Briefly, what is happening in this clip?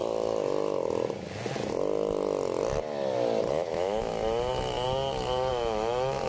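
Two-stroke chainsaw cutting into a coconut palm trunk, its engine pitch rising and falling as the throttle is worked and the bar bites into the wood.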